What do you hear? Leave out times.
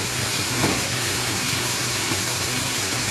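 Steady hum of a small motor, several low tones held level.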